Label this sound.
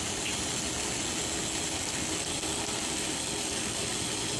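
water hose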